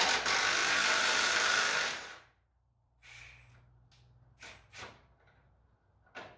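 A handheld power tool runs in one burst of about two seconds, backing out a fastener at the front of a Ford 7610 tractor's engine during disassembly. A few short metal knocks and clatters follow as the part and tool are handled.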